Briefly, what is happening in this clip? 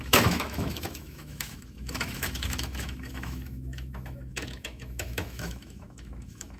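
A laser printer's plastic cover panel and cables being handled against its metal frame: scattered clicks and knocks of plastic.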